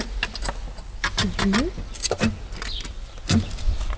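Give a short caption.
Metal clinks and knocks from a wire chicken rack being lowered into a tandoor and bumping against its rim.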